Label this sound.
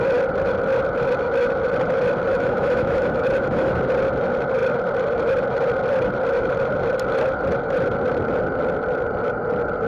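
wind noise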